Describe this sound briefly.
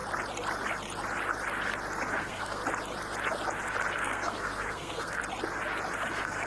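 Shallow river water rushing steadily over a stony riffle.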